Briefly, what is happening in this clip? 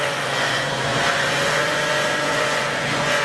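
Gas-powered hand-held cut-off saw running at full throttle, its blade grinding into the asphalt road surface.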